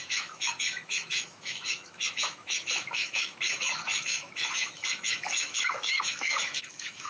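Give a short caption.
Domestic ducks splashing in a plastic tub of water.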